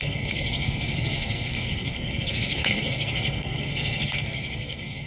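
Wood fire burning in a metal mesh fire pit, crackling with a few sharp pops over a steady low background, fading out near the end.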